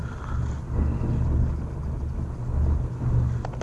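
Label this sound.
boat engine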